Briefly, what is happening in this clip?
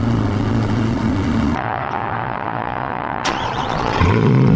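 Two starts of a C8 Corvette Stingray's 6.2-litre LT2 V8. First, a cold start on the factory Z51 quad-tip exhaust: the engine catches, flares up and settles into a steady high idle.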